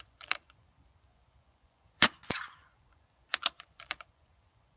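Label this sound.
air rifle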